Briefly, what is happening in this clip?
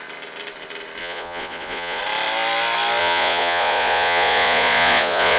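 Orion 50 mini dirt bike's small engine running hard and loud, its pitch rising and falling as the throttle is worked.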